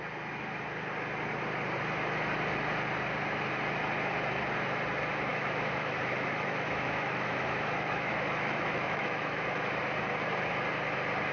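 Mini rice huller running steadily as paddy is fed in and husked: a steady machine hum with a dense rush of grain noise over it. It gets a little louder over the first two seconds.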